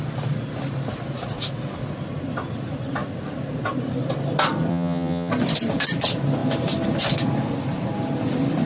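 Scattered light clicks and clinks of small hard objects being handled, over a low steady hum; the sharpest clinks come about four and a half and five and a half seconds in.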